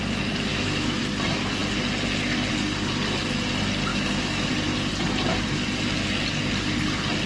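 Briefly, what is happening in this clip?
Aquarium filter running: a steady hum with water trickling into the tank.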